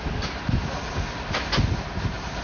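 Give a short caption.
Steady low engine rumble from a rail maintenance vehicle.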